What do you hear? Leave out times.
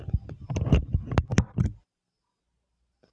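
A tyre and alloy wheel handled on a tile floor: scattered knocks.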